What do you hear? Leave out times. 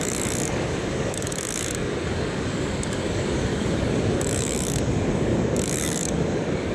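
Surf breaking on a sandy, rocky shore, a steady rush that swells and eases, with wind on the microphone.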